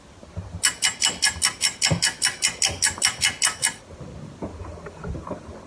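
A run of sharp, evenly spaced clicks, about five a second, lasting about three seconds and stopping abruptly.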